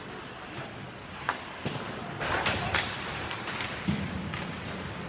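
Ice hockey play: a scattered series of sharp clacks and thuds from sticks, puck and players against the boards, bunched together about two to two and a half seconds in.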